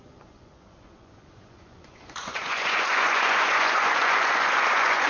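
The last chord of a grand piano fades away, then an audience bursts into applause about two seconds in, steady to the end.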